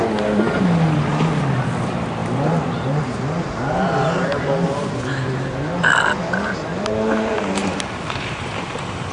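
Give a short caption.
An engine revving up and down over and over.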